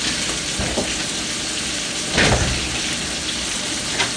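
Steak sizzling in a skillet, a steady frying hiss, with one sharp knock a little past halfway through.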